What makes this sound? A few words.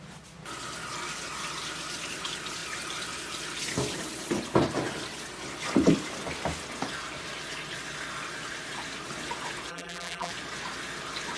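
water tap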